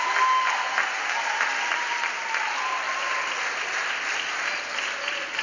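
Audience applauding, with voices cheering over the clapping; the applause slowly dies down near the end.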